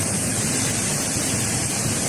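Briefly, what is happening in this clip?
Muddy flash-flood water rushing and churning down a street, a loud steady rush of turbulent water.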